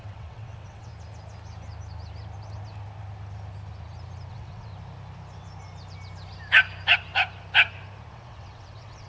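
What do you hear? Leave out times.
Small dog barking at a skunk in short bursts of two to four sharp barks.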